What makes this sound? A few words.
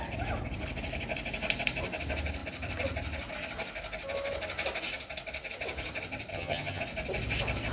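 dog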